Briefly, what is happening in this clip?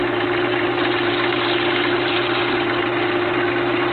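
Wood lathe running with a steady hum while a gouge cuts into a spinning apple wood and resin bowl, throwing shavings.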